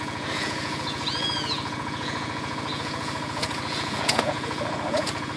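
Steady hum of a running motor, with a bird giving one arched chirp about one and a half seconds in.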